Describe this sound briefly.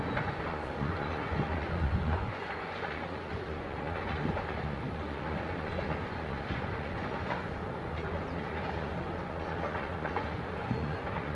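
Manifest freight train rolling past, its wheels clicking and knocking on the rails.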